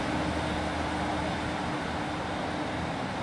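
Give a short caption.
Class 156 Sprinter diesel multiple unit pulling away under power, its underfloor Cummins diesel engines running with a steady engine note. The sound fades slowly as the train moves off.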